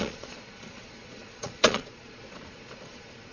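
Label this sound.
plastic cover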